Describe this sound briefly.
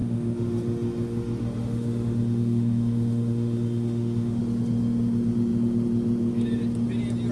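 Cessna 340's twin piston engines and propellers droning steadily, heard inside the cabin.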